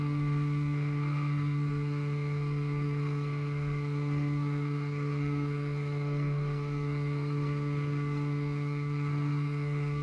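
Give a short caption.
An RC model plane's motor and propeller run loud and steady at a constant pitch in flight, picked up by a camera mounted on the plane, with rushing air.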